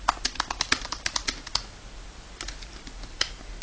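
Typing on a computer keyboard: a quick run of keystrokes, a short pause about two seconds in, then a few more keystrokes.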